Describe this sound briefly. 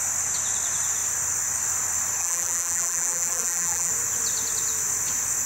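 Steady high-pitched insect chorus.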